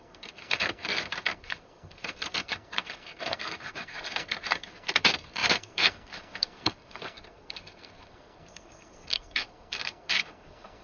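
Orange reinforcing mesh being spread and pressed flat by hand over a sheet: a run of short scratchy rustles and scrapes with pauses between. A dull knock comes near the end.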